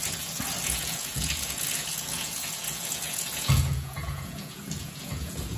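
Water running into a bathtub, a steady rush that drops in level about three and a half seconds in. Near the end come a few short knocks as the brass trumpet is handled over the tub.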